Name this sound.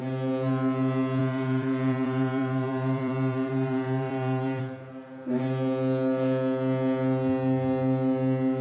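ship horn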